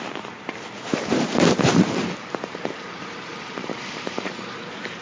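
Scattered light clicks and knocks over faint outdoor background noise, with a cluster of knocks about a second in and one sharp, loud knock in the middle of it.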